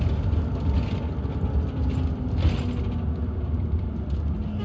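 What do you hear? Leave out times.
Leyland Atlantean double-deck bus's diesel engine running as the bus drives, heard from inside the passenger saloon, with clicks and rattles from the body and fittings.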